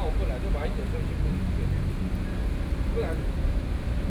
Chiang Kai-Shek Memorial Hall - Sound Test
Sound Test, Sony PCM D50 + Soundman OKM II